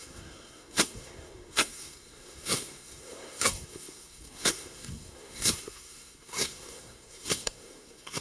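Hoe chopping down tall nettle stalks: nine sharp swishing cuts, about one a second, that stop near the end.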